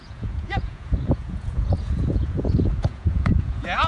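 Dull thuds of footfalls and movement on grass, then two sharp knocks in the last second, the second one the loudest, as a football is struck and the goalkeeper dives to save it. A short voice is heard near the end.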